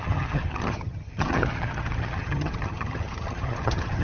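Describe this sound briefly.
Mountain bike rolling fast down a dirt trail: tyre and wind rumble on the camera microphone, with low thumps and light rattles as it runs over small bumps and rocks.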